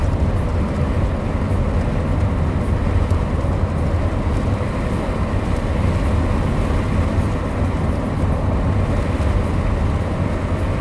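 Steady road and engine noise inside a car cruising at about 42–44 mph on cracked asphalt, mostly a low, even rumble. There is a short click near the end.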